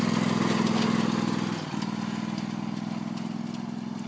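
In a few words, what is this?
lawn mower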